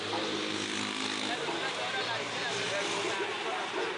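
Street traffic: a motor vehicle's engine running by, loudest in the first second and a half, with people talking in the background.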